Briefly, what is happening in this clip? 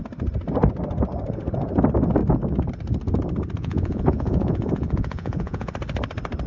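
Light two-blade helicopter approaching and coming in to hover for a landing on snow: a fast rotor beat that grows louder as it nears.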